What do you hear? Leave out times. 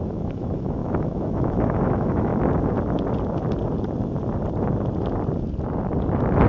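Wind buffeting the microphone of a mountain bike on the move, mixed with the bike rattling and knocking over a rough paved lane.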